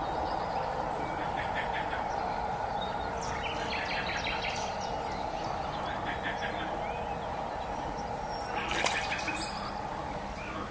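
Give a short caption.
Pond-side outdoor ambience.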